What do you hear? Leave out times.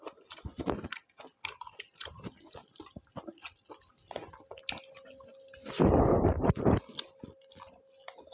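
Close-up chewing and wet mouth sounds of people eating mutton curry and fried rice by hand, made up of many small clicks and smacks.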